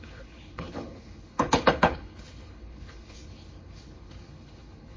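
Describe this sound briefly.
Wooden spoon stirring shrimp and onions in a thick cream sauce in a cast-iron skillet.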